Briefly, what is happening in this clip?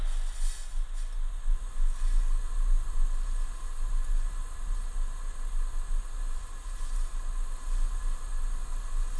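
Low, fluctuating rumble with a faint steady hiss: the Falcon 9 first stage's Merlin engines firing during ascent.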